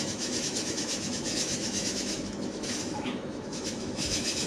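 Round steel flour sieve being shaken and worked over a steel plate: dry pulses rub and rattle on the wire mesh while the flour sifts through. A steady hissing shake made of many quick strokes.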